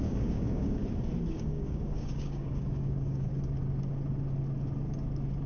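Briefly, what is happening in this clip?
Scania OmniCity city bus heard from inside the cabin: engine and road rumble with a steady engine tone while the bus drives.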